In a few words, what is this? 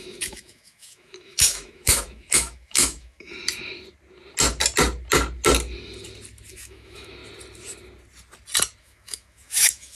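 hammer tapping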